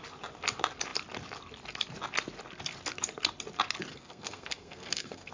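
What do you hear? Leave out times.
Close-miked mukbang eating: two people biting and chewing fried chicken lollipops and curry with rice, a dense, irregular run of small wet mouth clicks and bites.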